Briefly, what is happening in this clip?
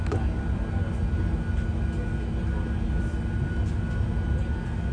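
Steady low hum and rush of air inside an Airbus A380's cabin, with a thin high whine running through it and a few faint clicks.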